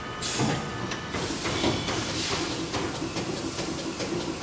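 Amada Aries 245 CNC turret punch press running. A burst of air hiss comes about half a second in, then steady machine noise with a low hum and a run of sharp clicks, about two or three a second, as the carriage moves the sheet table.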